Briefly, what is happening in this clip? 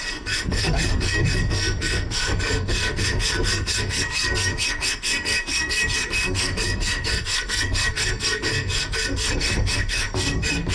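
Abrasive sand cloth pulled back and forth around a copper pipe, shoeshine-style, in quick, even rasping strokes that clean the copper for soldering.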